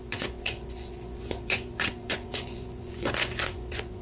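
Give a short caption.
Tarot cards being shuffled by hand: a faint, irregular run of soft card flicks and snaps.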